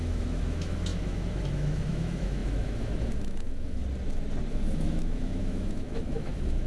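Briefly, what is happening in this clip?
City bus engine and drivetrain heard from inside the passenger cabin: a steady low rumble, with a faint whine that rises in pitch as the bus gathers speed.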